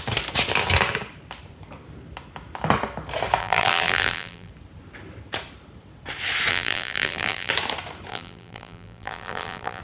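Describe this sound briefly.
Paper and plastic being handled on a toy drawing board, in several loud bursts of rustling and scratching.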